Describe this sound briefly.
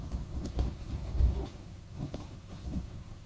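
Typing on a computer keyboard: a run of irregular, quick key clicks.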